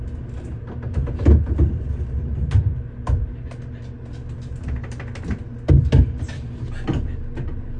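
Shower head being unscrewed by hand from the shower arm: a scatter of light clicks and rattles from handling the head and its fittings, with a few heavier knocks about a second in and around five and a half seconds in.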